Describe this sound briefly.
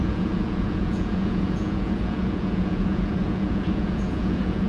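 Solaris Urbino 18 articulated city bus heard from inside: its diesel engine and drivetrain running at a steady, unchanging pitch over a low rumble.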